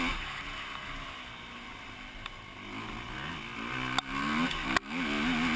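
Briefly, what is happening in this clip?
KTM EXC-F 250 single-cylinder four-stroke dirt bike engine revving up and dropping back over and over as the bike accelerates, shifts and slows through the track, with wind rushing over the helmet-mounted microphone and a few sharp knocks as the bike hits bumps.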